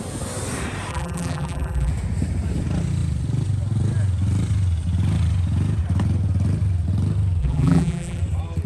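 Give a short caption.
A vehicle engine running steadily close by, loud and low.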